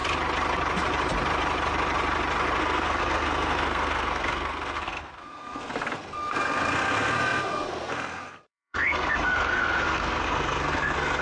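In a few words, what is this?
tractor engine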